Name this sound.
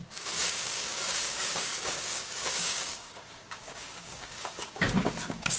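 toy packaging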